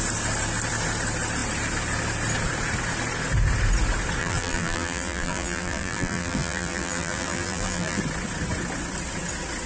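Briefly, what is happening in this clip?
Steady low rumble of outdoor noise on a handheld phone's microphone.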